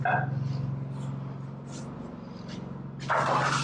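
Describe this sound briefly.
Sheet aluminum trim stock being handled and bent on a sheet-metal brake.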